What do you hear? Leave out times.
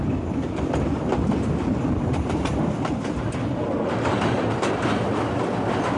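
Diesel locomotive of a Thai local passenger train running steadily along the track: a continuous loud engine and running noise, with wheels clacking over rail joints.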